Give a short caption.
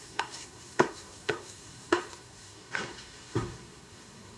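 A utensil scraping and knocking against a mixing bowl of genoise batter: about seven short, sharp strokes in quick succession, each a quick swish falling in pitch, as the last of the batter is scraped out.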